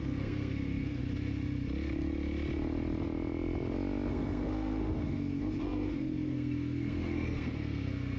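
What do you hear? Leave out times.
Motorcycle engine running continuously under way, its pitch rising and falling a little with the throttle.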